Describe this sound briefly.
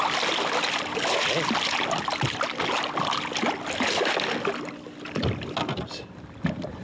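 A hooked muskie thrashing and splashing at the water's surface as it is grabbed by hand alongside the boat.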